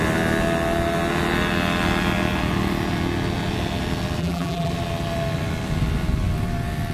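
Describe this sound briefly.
Heavy diesel engine running.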